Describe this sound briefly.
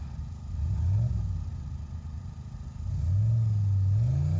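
Engine of a competition off-road four-wheel drive revving hard and backing off over and over as it drives a rough course, the pitch rising and falling.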